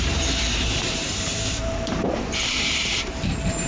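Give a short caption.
Camera handling noise and a few knocks as the camera is carried off a city bus standing at the stop.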